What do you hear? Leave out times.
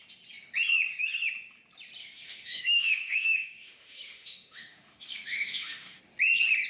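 A flock of caged budgerigars chirping, in phrases of quick repeated arched chirps with short pauses between them.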